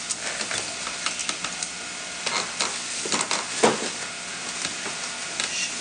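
Clothes and hangers being handled in a closet: irregular rustling and light clicks, with one sharper knock about four seconds in.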